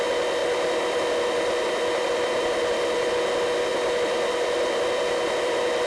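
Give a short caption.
Helicopter in flight, heard on board: loud, steady engine and rotor noise with several unchanging high tones running through it.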